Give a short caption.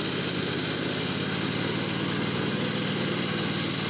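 Riding lawn mower's engine running steadily while mowing, its pitch wavering slightly.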